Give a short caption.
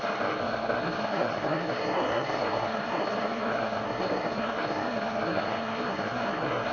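Mecof CS8 bed milling machine running under power: a steady machine drone with a few steady whining tones held over it.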